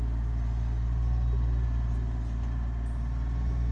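Compact tractor engine running steadily with a low, even hum while the tractor works its front-loader bucket on palmetto roots.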